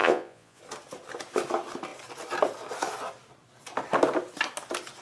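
Cardboard packaging and paper inserts being handled: an irregular run of rustles, scrapes and light knocks as the box flaps are opened and a card is pulled out.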